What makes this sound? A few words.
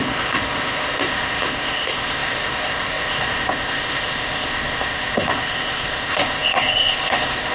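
machete chopping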